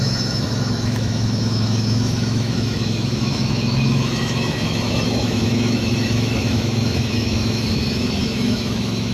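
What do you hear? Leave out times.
A steady low engine hum that holds level without revving.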